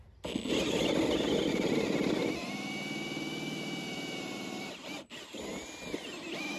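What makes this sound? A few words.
cordless drill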